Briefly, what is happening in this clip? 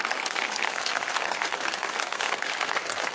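A theatre audience applauding steadily for the cast's curtain call: dense, continuous clapping with no pause.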